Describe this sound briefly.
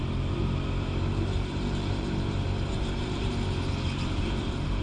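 Go-kart engine heard from onboard, its revs rising along the straights and dropping into the corners, over and over.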